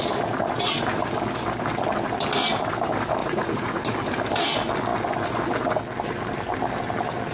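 Vinegar sauce simmering and bubbling in a wok, while a utensil scoops it up and pours it back over the fish, with several brief clinks and splashes, the loudest about two and a half and four and a half seconds in.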